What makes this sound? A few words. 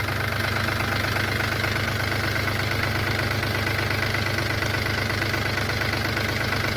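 tractor engine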